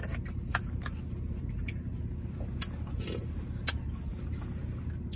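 Steady low rumble inside a car, with about five faint, short clicks of a fork against a plastic container while eating.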